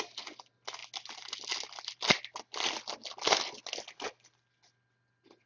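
Wrapper of a Score football card pack crinkling and tearing open: a dense run of rustling for about four seconds, with one sharp snap near the middle, then a few light ticks.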